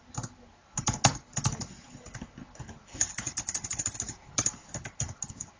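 Typing on a computer keyboard: irregular runs of quick keystroke clicks with short pauses between them.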